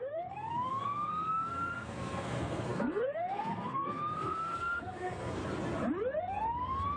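Ship's siren winding up repeatedly, each wail rising from low to high over about two seconds and cutting off, three times about three seconds apart. Under it is a steady rush of water and wind from the bow wash in heavy sea.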